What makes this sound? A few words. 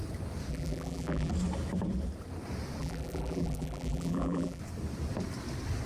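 wind and water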